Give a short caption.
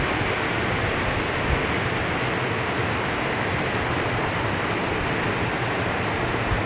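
Swift river current rushing over rocks in shallow rapids: a steady, even rush of water.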